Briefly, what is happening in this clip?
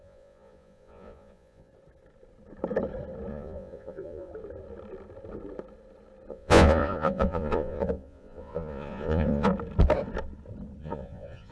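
Underwater sound picked up by a camera mounted on a speargun: muffled water noise and irregular knocks and rubbing from the diver's movements.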